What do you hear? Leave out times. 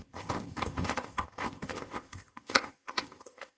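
Ratchet wrench with a 12 mm socket tightening a bolt against sheet metal: irregular bursts of ratchet clicking and small metal knocks.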